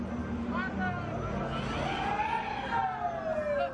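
Riders on a swinging pendulum fairground ride screaming, several long cries that rise and fall in pitch and overlap, the longest about two seconds in, over a steady low drone.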